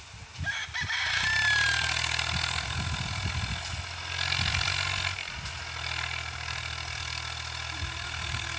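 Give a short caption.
Swaraj 744 FE tractor's three-cylinder diesel engine working under load, pulling a trolley heaped with sugarcane.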